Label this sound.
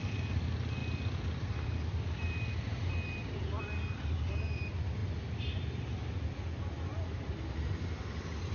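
road roller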